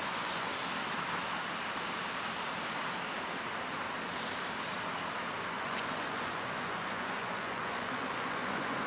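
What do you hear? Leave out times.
Crickets and other night insects calling steadily in several high, unbroken tones.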